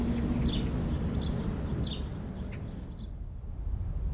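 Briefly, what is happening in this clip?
A small bird chirping.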